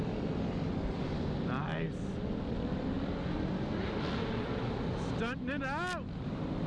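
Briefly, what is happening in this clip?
Motorcycle engines running at cruising speed within a large group ride, with wind rush on the helmet microphone. A few short rising-and-falling sounds stand out.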